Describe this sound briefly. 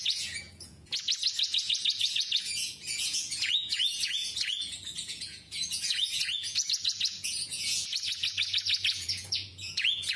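Yellow-bellied prinia (prenjak lumut) singing.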